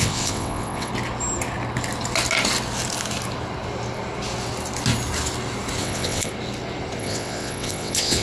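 A plastic spoon stirring pink slime in a small bowl, with a few sharp clicks and taps against the bowl over a steady low hum.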